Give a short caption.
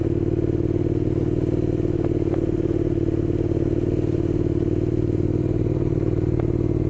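Suzuki Gladius 400's V-twin engine running at steady low revs.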